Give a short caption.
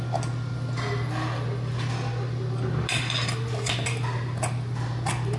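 Eating utensils clinking against a bowl and dishes: about half a dozen separate sharp clicks.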